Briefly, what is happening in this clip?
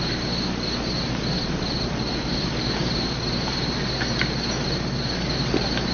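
Crickets chirring steadily in one continuous high trill, over a low steady electrical hum. A few faint clicks come through now and then.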